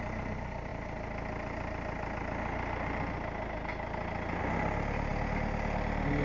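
Tractor diesel engine idling steadily, growing louder and deeper from about four and a half seconds in as it is given a little throttle.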